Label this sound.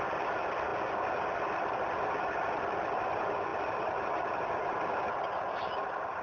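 model train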